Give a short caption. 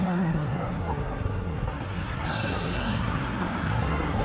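Yamaha R15's 155 cc single-cylinder engine running under way, its pitch rising and falling again and again with throttle and gear changes, over a steady rush of wind and road noise.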